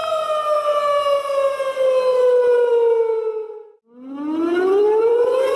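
Outdoor tornado warning siren wailing: a steady tone slides down in pitch over about four seconds, dies away almost to nothing, then winds back up to full pitch.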